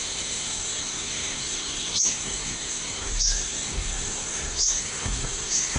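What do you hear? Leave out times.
Outdoor nature ambience: a steady high insect drone.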